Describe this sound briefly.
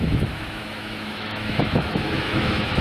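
Embraer EMB-120 Brasilia twin turboprop climbing out after takeoff and passing overhead.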